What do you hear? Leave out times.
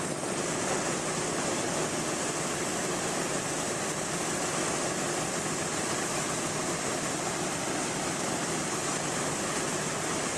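Boeing B-17G bomber's Wright R-1820 Cyclone nine-cylinder radial engines running steadily with propellers turning, a loud, even noise that holds level throughout.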